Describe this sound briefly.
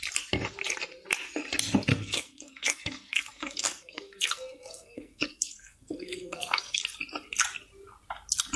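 Close-up wet chewing and lip-smacking of raw green chilli and tomato slices.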